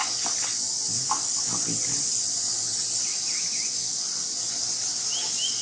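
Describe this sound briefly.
Steady high-pitched insect drone.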